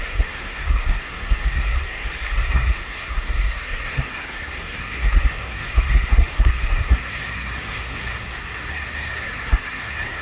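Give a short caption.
Wind gusting on the microphone, with a faint, steady high whine from the electric motor of a FunJet RC model jet flying some way off.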